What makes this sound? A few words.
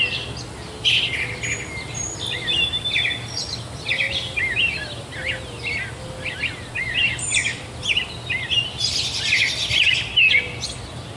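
birds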